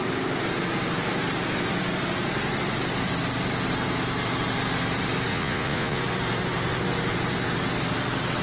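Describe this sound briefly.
Banana-chip production line machinery running steadily: motors, conveyors and a continuous fryer giving a constant broad hiss over a low hum.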